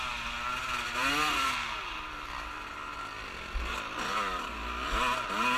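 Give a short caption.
Off-road vehicle engine running under way, its pitch rising and falling again and again as the throttle is worked.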